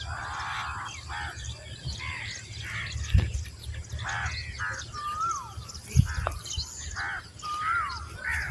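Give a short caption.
Several birds calling and chirping outdoors, with many short calls and repeated dipping whistled notes.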